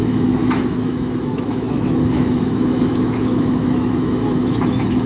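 Fire engine's diesel engine running steadily with a constant low hum, and a few light metallic clinks as firefighters break open a chain-link fence.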